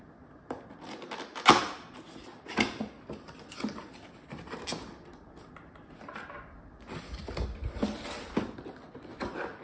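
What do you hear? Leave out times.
Packaging being handled in an unboxing: a cardboard box opened and slid about, a clear plastic tray and plastic bags crinkling, with several sharp knocks as items are set down on the table.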